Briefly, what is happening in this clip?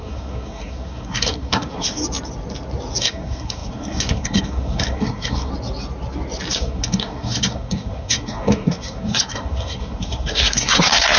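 Marker pen scratching and squeaking in short strokes as it writes on a plastic freezer bag.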